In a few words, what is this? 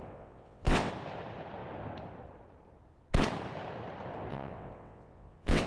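shotgun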